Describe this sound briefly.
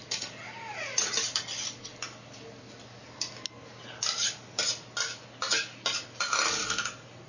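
Steel spoon scraping and clinking against a stainless-steel bowl, scraping it clean of the last rice pudding.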